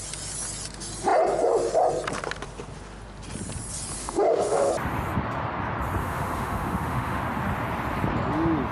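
A dog barking: three quick barks a little over a second in, then one more about four seconds in. After that comes a steady, even background noise.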